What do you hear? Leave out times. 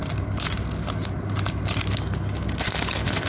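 Irregular crackling and rustling, a scatter of sharp clicks over a faint steady low hum.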